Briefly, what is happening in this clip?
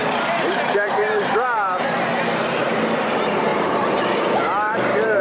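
Dirt-track hobby stock race car engine running steadily at low speed, with a public-address announcer's voice coming and going over it in short phrases.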